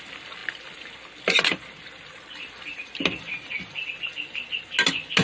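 Metal spoon stirring and knocking against a stainless steel pan of shrimp and spring onions simmering in their juice. A faint bubbling patter runs under a short clatter about a second in, and two sharp clicks of spoon on pan come near the end.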